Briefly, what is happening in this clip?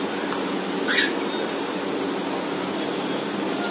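Alexandrine parakeet feeding: a few brief, soft nibbling and crunching sounds from its beak at chopped vegetables and fruit.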